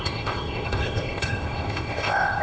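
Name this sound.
rooster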